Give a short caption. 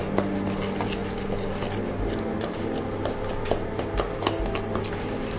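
Wooden spatula stirring a dry mix of icing sugar, cornstarch and ground almond in a glass bowl: soft scraping with irregular light ticks of the spatula against the glass, over a steady low hum.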